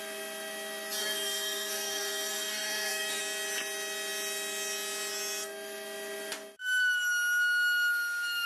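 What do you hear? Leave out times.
Industrial wood planer running with a steady whine while pallet boards pass through its cutterheads, the cutting adding a high hiss that comes and goes.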